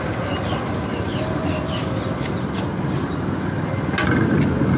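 Steel car wheel with its tyre being fitted onto the hub's wheel studs: handling noise, then a sharp metallic clack about four seconds in and another near the end as the wheel meets the hub.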